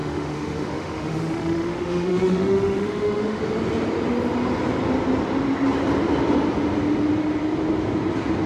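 London Underground tube train pulling out and accelerating away into the tunnel. A whine rises steadily in pitch over the rumble of wheels on rail, and the sound dies away near the end as the train disappears.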